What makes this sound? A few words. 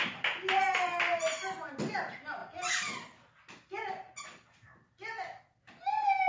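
clapping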